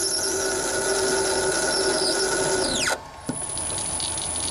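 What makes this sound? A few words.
lathe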